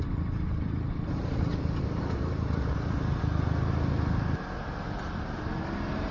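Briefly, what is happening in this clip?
Motorcycle engine running on the road with wind rushing past the microphone.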